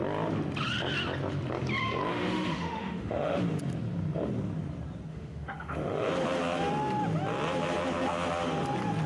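A stunt motorcycle's engine revving up and down in repeated surges, with tyre squeal, as the bike is held on one wheel during stunts. The engine note drops briefly about five seconds in, then rises again.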